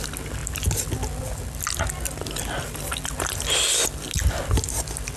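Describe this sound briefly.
Close-up chewing of chicken curry and rice eaten by hand: irregular wet mouth clicks and smacks, with the fingers working the rice in the gravy on the plate.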